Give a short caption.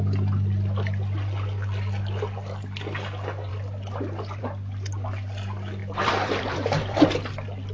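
Small sea waves lapping and splashing against shoreline rocks.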